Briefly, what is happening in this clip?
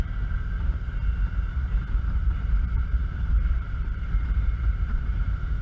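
Cruiser motorcycle riding at a steady speed: a low, even engine and road rumble with wind on the microphone, and a thin steady whine above it.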